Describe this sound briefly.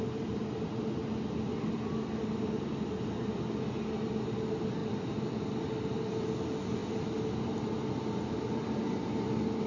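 WAP-7 electric locomotive pulling away slowly, its steady electrical hum at two low pitches with a thin high whine above.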